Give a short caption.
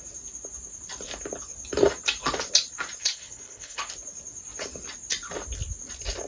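Close-miked eating sounds: wet chewing and lip smacking as chicken curry is eaten by hand, a string of sharp mouth clicks with a couple of low thuds. A faint steady high-pitched whine sits under it.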